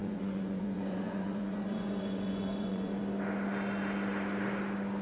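A steady machine hum with a strong low tone holds through. From about three and a half seconds in, a ballpoint pen scratches on paper for a second and a half as lines are drawn.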